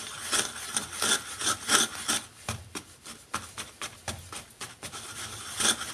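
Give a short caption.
Wooden stick grinding and crushing soft gym chalk powder in a round container: long stretches of gritty scraping and crunching.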